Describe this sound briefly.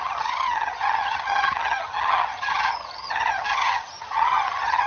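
Common cranes (Grus grus) calling in a flock.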